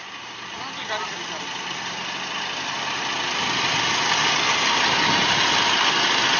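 A car engine running at idle, growing steadily louder as it comes closer.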